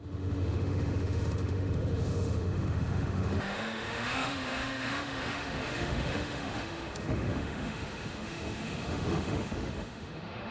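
Snowmobile engine running hard. It cuts in suddenly just under half a second in, holds a steady pitch, then from about three and a half seconds in its pitch rises and wavers up and down as the sled is ridden.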